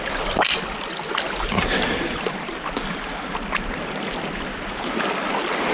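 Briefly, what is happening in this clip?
Shallow sea water lapping and trickling among shoreline rocks, a steady wash.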